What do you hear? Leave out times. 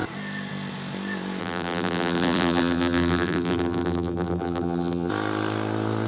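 Motron Revolver 125 motorcycle's 125 cc engine running under load, its pitch rising repeatedly as it accelerates through the gears, with the bike going by at times. The sound breaks off abruptly several times.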